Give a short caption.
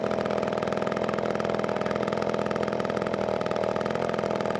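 3W-55 single-cylinder two-stroke petrol engine of a giant-scale model Spitfire running while the plane taxis, its pitch wavering up and down as the throttle is worked.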